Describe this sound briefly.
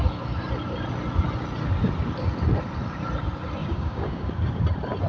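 Steady vehicle running noise with indistinct voices in the background.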